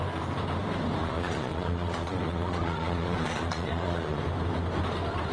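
A heritage McKinney Avenue streetcar running along its track, heard from inside the car: a steady rolling rumble with a low hum underneath.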